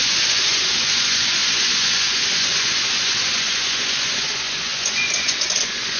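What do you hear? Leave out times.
N-gauge model train running around a track loop: a steady high hiss of the wheels on the rails, with clusters of sharp clicks as the cars run over the track joints.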